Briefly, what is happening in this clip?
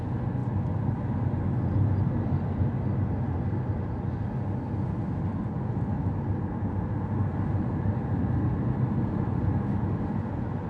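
Steady road noise of a car driving: engine and tyres rumbling evenly.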